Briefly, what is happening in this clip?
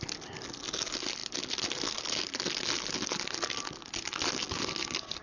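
The clear plastic wrapping of a trading card pack is torn open and crinkled by hand.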